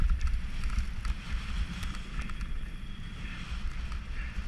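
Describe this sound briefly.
Wind buffeting the microphone of a camera riding a fast mountain-bike descent, with knobby tyres rumbling over dirt and loose gravel. Sharp knocks and rattles come now and then as the bike hits bumps.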